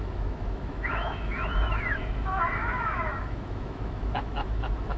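Car driving, its steady low road and engine rumble heard from inside the cabin with the windows open. About a second in there are two brief high wavering calls, and a few sharp clicks come near the end.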